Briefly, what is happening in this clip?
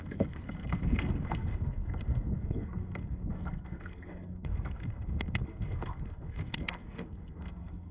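Water lapping and sloshing against a kayak hull.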